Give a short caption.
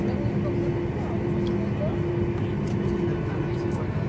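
Jet airliner engines running, heard inside the passenger cabin as the plane taxis: a steady rumble with a low hum and a higher tone that pulses on and off.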